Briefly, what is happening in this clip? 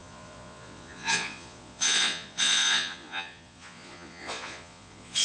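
Forged steel tools clinking against a steel anvil face as they are lifted off it.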